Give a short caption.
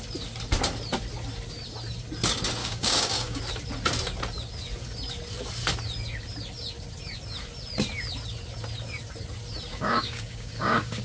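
Scattered knocks and taps of bamboo being handled.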